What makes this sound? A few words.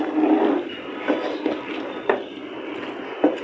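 spatula stirring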